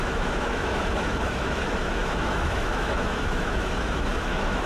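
New York City subway train (the A line) running through a tunnel, heard from inside the car: a loud, steady rumble of wheels and running gear, heaviest in the low end.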